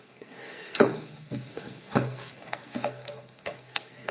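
Handling noise of a Canon EOS 5D Mark III camera body and BG-E11 battery grip: a string of small plastic clicks and taps as hands work the parts, the sharpest click about a second in.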